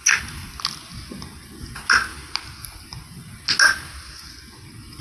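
Close-miked wet mouth sounds: a string of short, irregularly spaced lip smacks and clicks.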